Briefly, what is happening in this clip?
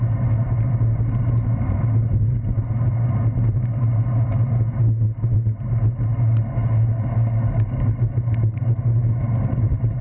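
Steady, muffled riding noise of a bicycle on wet city streets picked up through a handlebar-mounted GoPro Hero 2's sealed housing: wind and road vibration with a constant low hum, and car traffic around it.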